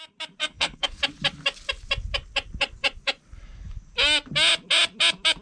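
Duck call blown in a fast, even run of short notes, about five a second, calling to blue-winged teal. About four seconds in, two louder, longer notes break the run before the quick notes pick up again.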